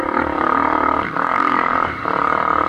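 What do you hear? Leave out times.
Motocross bike engine heard from the onboard camera, revving up and falling off again and again as the bike is ridden around a dirt track. There are a few sharp knocks along the way.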